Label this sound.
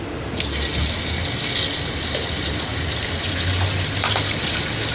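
water tap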